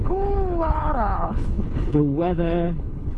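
A person talking in short phrases over the steady low noise of wind and a moving motorcycle.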